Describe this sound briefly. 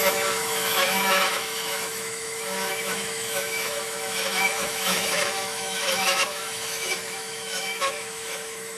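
Router motor running at a steady high pitch while cutting a hardwood block in a router jig.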